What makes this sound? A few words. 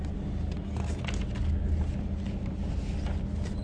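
paper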